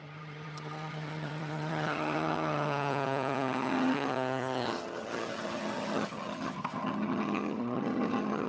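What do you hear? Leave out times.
Rally cars driven flat out past the roadside. Their engines rev high and drop back with each gear change, over and over, with many sharp cracks between the revs.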